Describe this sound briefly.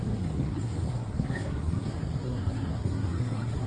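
Steady low rumble of road traffic, with voices in the background.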